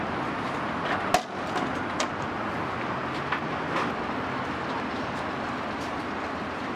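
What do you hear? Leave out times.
Steady city road traffic with a large vehicle's engine running past.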